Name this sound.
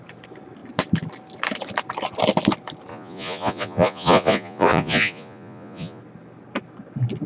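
plastic wrap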